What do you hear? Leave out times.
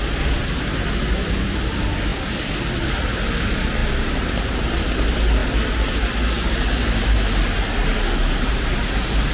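Steady hiss of falling rain over a low rumble.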